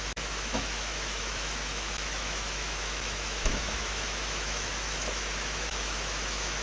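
Steady hiss with a low electrical hum from a security camera's microphone feed, starting suddenly, with one brief knock a little before the middle.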